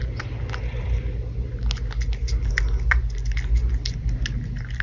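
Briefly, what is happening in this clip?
Cat eating from a ceramic dish: many small, quick chewing clicks and crunches.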